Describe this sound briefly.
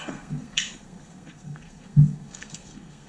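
A person eating: soft chewing and wet mouth sounds.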